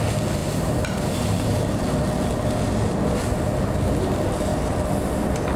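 Pork sizzling on a tabletop Korean barbecue grill, with a steady rumble underneath and a few light clicks of metal tongs.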